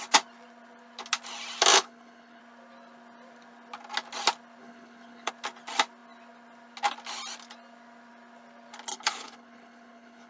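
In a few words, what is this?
cordless drill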